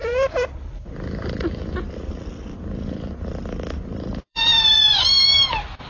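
A sleeping kitten purring, with one short squeak about half a second in. About four and a half seconds in, a long-haired ginger kitten meows loudly twice, in drawn-out calls.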